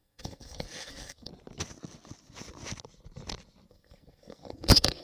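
Rustling, scraping handling noise with scattered clicks as a pair of headphones is adjusted on the head, with one loud knock near the end.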